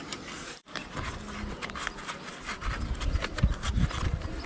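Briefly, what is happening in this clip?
Small clicks, taps and scrapes of hand tools and fingers working at copper AC refrigerant pipes and crumbling wall plaster.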